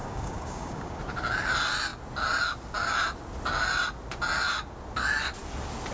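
A bird giving six harsh calls in an even series, about two every second and a half.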